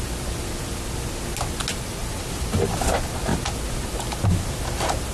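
Small clicks and knocks of test leads and clip leads being handled and clipped onto a wire, scattered through the second half, with one louder dull knock a little under four and a half seconds in. A faint steady hum lies underneath.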